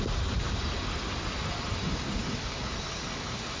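Wind buffeting the microphone, an irregular rumbling rush heaviest in the low end, that cuts off abruptly near the end.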